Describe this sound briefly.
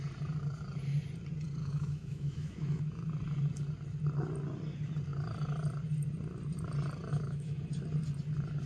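Domestic cat purring steadily and continuously, close up.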